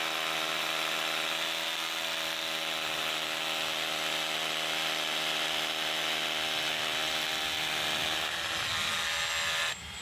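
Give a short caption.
Makita XRH01 18V brushless SDS-Plus rotary hammer.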